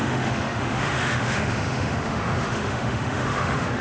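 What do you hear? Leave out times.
Double-stack container well cars of a freight train rolling steadily past: a continuous heavy rumble of steel wheels on the rails, with scattered clicks and clanks.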